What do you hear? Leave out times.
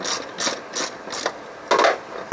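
Hand ratchet with a 13 mm socket clicking as it backs off the last nut on the front strut tower, the shock's top mount coming loose. The clicks come in two runs with a short pause between them.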